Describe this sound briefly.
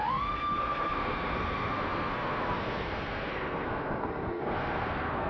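Quadcopter's Emax RS2205 2300kv brushless motors and propellers whining under a heavy rushing noise of prop wash and wind, heard through the onboard camera's microphone.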